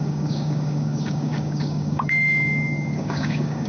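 A single high beep lasting about a second, just after a short rising chirp, over a steady low hum.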